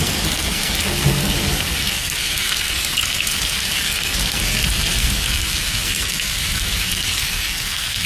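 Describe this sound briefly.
Steady gentle rain falling onto a lake.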